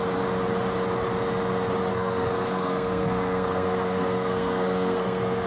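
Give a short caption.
Fantom Fury upright vacuum cleaner running steadily, a constant motor hum with a high steady tone, as suction is drawn through its hose and wand along the carpet.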